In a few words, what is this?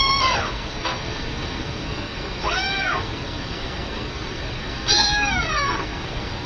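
kitten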